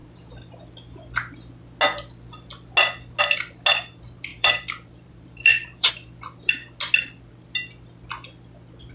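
Metal fork clinking and scraping against a ceramic plate while picking up salad: about fifteen sharp, ringing taps at an uneven pace, starting about two seconds in.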